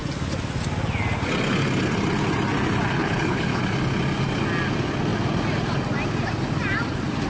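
Outdoor background noise that swells suddenly about a second in and then slowly fades, with a few short high chirps scattered over it.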